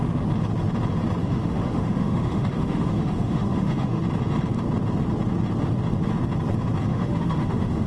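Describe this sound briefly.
Steady low cabin roar of a Boeing 777-300ER in level cruise at about 29,000 ft: air rushing past the fuselage with the hum of its GE90-115B engines, with a faint steady tone above it.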